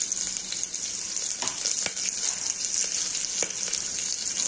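Tempering sizzling in hot refined oil in a pressure cooker: mustard seeds, cumin, asafoetida and whole green chillies frying. It is a steady high hiss with a few short crackles.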